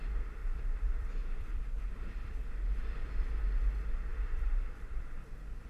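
Wind buffeting the microphone of a camera moving fast downhill, a steady low rumble, over an even hiss of a board or ski edges sliding on groomed snow.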